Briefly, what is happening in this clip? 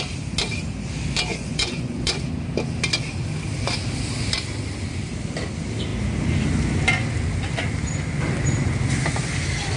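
Food frying in a large aluminium wok, sizzling.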